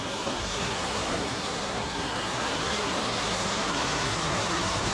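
Sea surf washing and churning against the rocks below, a steady rushing noise that grows a little louder toward the end.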